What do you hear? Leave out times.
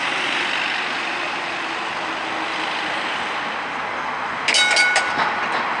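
1949 tram car No. 94 running along the rails and growing louder as it comes close, with clanks over the track.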